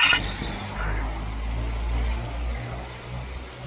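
Handling noise from a handheld remote controller and camera: one sharp click a moment in, then a faint low rumble.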